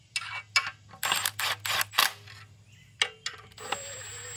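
Cordless impact driver running clutch pressure-plate bolts down onto the flywheel: several short bursts, then from about three seconds in a steady whine of the motor spinning.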